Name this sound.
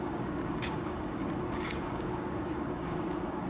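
electric screwdriver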